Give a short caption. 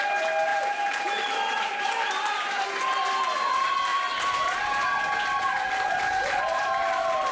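Audience applauding in a small room.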